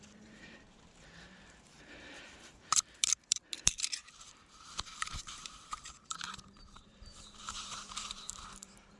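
Scraping and rustling of a climber's body and hands against tree bark and thin branches, with a quick run of sharp cracks about two and a half to three and a half seconds in.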